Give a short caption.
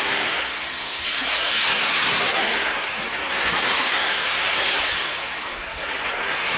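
Small waves breaking and washing up onto a sandy beach.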